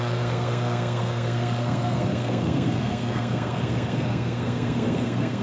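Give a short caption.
Boat engine running at a steady low drone.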